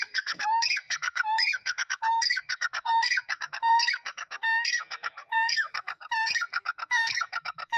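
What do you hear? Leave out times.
Francolin (teetar) calling: a few faint short notes.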